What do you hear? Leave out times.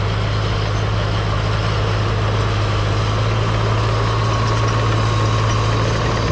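Diesel engine of a tracked machine (crawler loader or dozer) running steadily with a deep, even hum.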